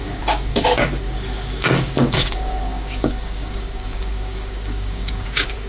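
A handful of sharp clicks and taps from small hand tools on a dome-light fitting's metal frame: flush side cutters snipping a resistor lead and being handled, the loudest snaps about two seconds in.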